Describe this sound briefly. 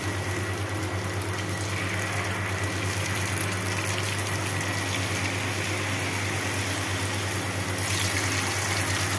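Hot oil sizzling steadily as batter-coated pappadams deep-fry in a pan, with a steady low hum underneath.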